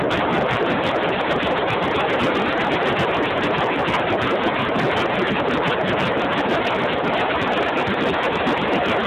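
Steady loud rush of wind on a phone microphone strapped under an Extra 330 aerobatic plane in flight, mixed with the plane's engine and propeller noise.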